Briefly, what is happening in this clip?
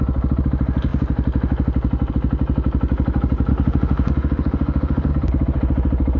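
Dual-sport motorcycle's engine idling at low speed with an even, rapid beat of firing pulses.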